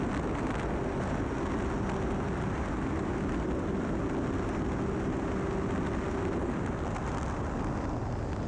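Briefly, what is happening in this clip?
Motor of a small powered watercraft running steadily at speed, with water rushing past the hull and wind on the microphone.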